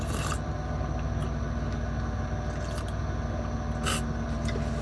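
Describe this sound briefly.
Steady low hum inside a vehicle cabin.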